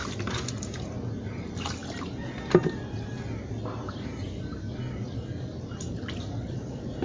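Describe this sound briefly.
Dishes washed by hand in a metal basin: water splashing and dripping, with aluminium pots and lids clinking against the basin.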